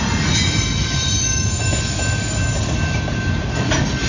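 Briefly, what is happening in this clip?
Double-stack intermodal freight train's container cars rolling past: a steady rumble of wheels on rail.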